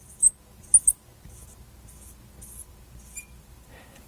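Felt-tip marker drawing on a glass lightboard, faint: a few short high squeaks in the first second or so, then a string of brief scratchy strokes about every half second as dots and short lines are drawn.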